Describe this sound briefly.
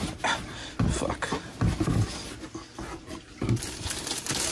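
A cardboard shoe box knocked and handled a few times.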